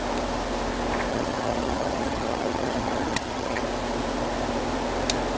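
Steady hiss of room tone and recording noise, with one faint click about three seconds in.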